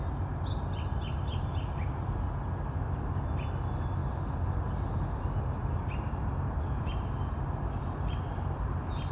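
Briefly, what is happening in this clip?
Birds chirping and calling in short, scattered notes over a steady low background noise, with a few busier clusters of calls spread through.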